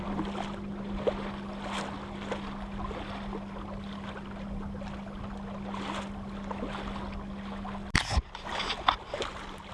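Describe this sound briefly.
Water slapping and splashing against a small sailboat's hull.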